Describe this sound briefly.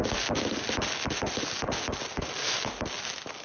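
Consumer fireworks going off in a rapid string of sharp bangs and crackling over a rushing hiss.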